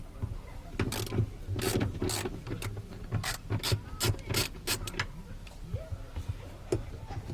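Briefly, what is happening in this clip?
Hand ratchet and socket clicking in quick, irregular runs as a rear-seat mounting bolt is undone.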